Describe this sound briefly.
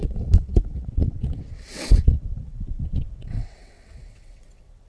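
Typing on a computer keyboard.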